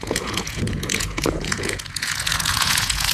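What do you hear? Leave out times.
A plastic screw-on lid being handled and twisted onto a jar.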